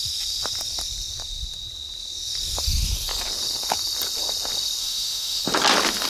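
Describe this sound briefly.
Crickets trilling steadily in a high, unbroken tone, over the rustle and crunch of footsteps through dry grass.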